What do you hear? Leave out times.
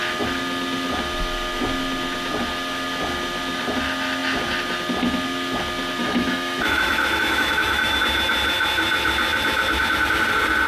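Desktop FDM 3D printers running one after another, each with its own stepper-motor whine and fan noise. First an Ultimaker 3 with a steady hum and a regular pulse.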